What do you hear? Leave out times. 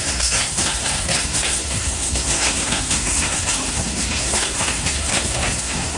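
Freight train of open wagons rolling past: a steady low rumble of wheels on rail with a continual light clatter.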